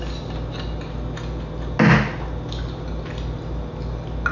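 Wooden spoon scooping garlic butter sauce in a glass bowl and moving it to a plate of rice: faint light clicks and wet sounds, with one sharp knock about two seconds in.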